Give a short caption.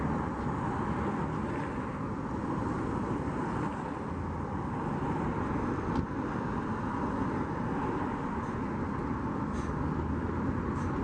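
Steady city traffic noise from a wide road, with cars and buses passing.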